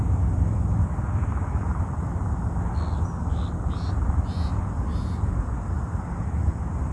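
Open-air ambience: a steady low rumble, with a run of five short, high chirps from about two and a half to five seconds in.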